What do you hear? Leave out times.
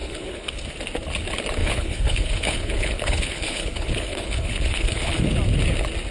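Mountain bike riding fast down a dirt singletrack, heard from a helmet-mounted camera: wind buffeting the microphone and tyres on dirt make a low rumble that swells and fades.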